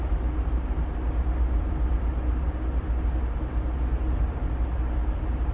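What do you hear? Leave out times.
Steady low hum with faint steady tones above it on an otherwise silent broadcast feed: dead air during technical difficulties on a live show.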